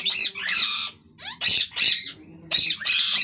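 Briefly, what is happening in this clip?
Plum-headed parakeets calling in an aviary.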